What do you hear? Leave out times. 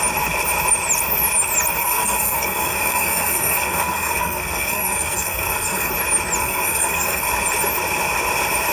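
Dolphins whistling: many short, high, falling squeals, one after another, over a steady hum, heard as playback through a screen's speaker.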